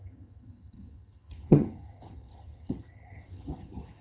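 Handling sounds in a quiet room: one sharp thump a little before halfway, a softer knock about a second later, and faint small knocks near the end.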